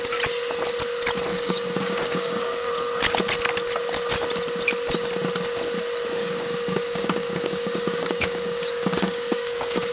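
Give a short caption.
Pencil scratching on sketchbook paper in quick, irregular, scratchy strokes, over a steady low hum.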